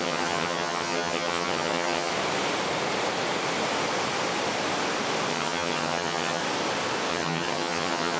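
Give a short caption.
Fukiware Falls, a broad curtain of water pouring over a rock ledge, making a loud, steady rush of falling water.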